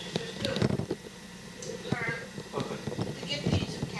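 Indistinct talking from people in the room, with several short, sharp knocks, the loudest just before a second in and again near the end.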